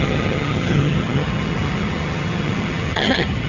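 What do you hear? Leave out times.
Steady low machinery rumble with a faint hum.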